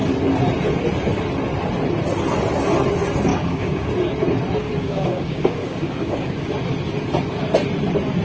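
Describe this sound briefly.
Train running along the track: a steady rumble with a few sharp clacks, heard from inside the carriage, with people talking in the background.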